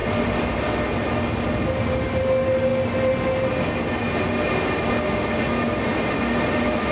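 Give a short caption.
Electric locomotive hauling a freight train of empty car-carrier wagons past under a covered platform, with a steady whine in several pitches over the rumble and clatter of wheels on rails.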